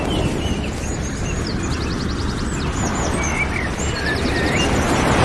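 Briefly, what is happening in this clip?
Birds chirping.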